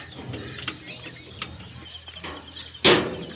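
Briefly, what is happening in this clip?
Hand-greasing a Hino truck's chassis fittings with a lever grease gun: scattered metal clicks and knocks.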